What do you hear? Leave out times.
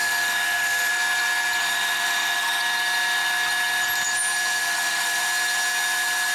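Metal lathe running, its gear train giving a steady whine, while it machines the back face of a stainless steel part.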